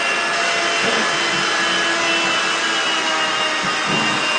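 Handheld cordless vacuum cleaner running steadily on a hardwood floor: a constant motor whine with airflow hiss.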